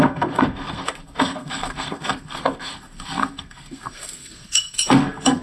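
Hands rubbing and scraping at the threaded element port of an electric water heater tank, with short taps throughout. A few ringing metallic clinks come about four and a half seconds in.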